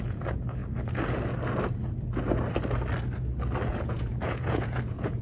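Sandaled feet stepping and shuffling on gravelly dirt, irregular crunches and longer scuffing scrapes, over a steady low hum.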